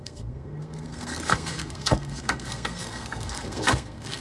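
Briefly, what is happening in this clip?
Hands handling an organza gift bag and folding tissue paper over soap bars in a gift tin.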